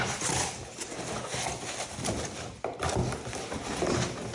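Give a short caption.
Packaging and box contents being handled and moved aside: a string of irregular knocks and thuds mixed with rustling.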